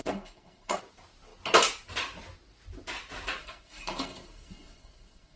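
A handful of irregular soft knocks and rustles, spaced unevenly, the loudest a little under two seconds in.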